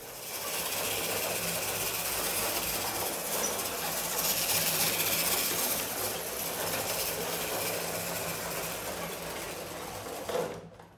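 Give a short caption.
Meccano 1a clockwork motor whirring steadily as it drives a Meccano 0-8-0 locomotive around O gauge track.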